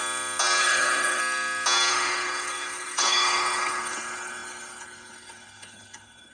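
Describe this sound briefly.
Parliament 31-day chime wall clock ticking.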